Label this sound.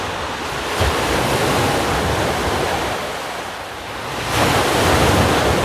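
ocean waves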